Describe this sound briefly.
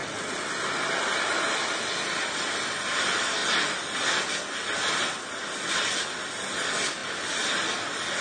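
Donmet 132A micro gas-welding torch flame hissing steadily as it heats and welds a steel pipe, with small crackles and pops throughout.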